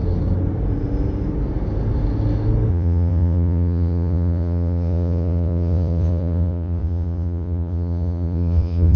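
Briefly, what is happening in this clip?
Steady low drone of tyre and engine noise heard inside the cabin of a moving Honda car at highway speed.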